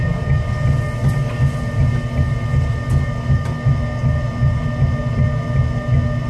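Electric potter's wheel running steadily under a clay vessel being thrown: a whine of a few steady tones over a low rumble.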